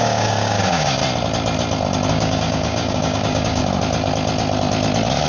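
Echo CS-590 Timberwolf two-stroke chainsaw at full throttle. About a second in, its pitch drops as the chain bites into the dense eucalyptus stump and the engine labours through the cut. Near the end it revs up again as it frees up.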